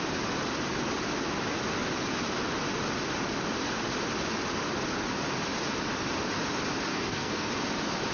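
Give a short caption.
Handmade turbojet engine running steadily on its thrust stand: a loud, even roar with a high turbine whine.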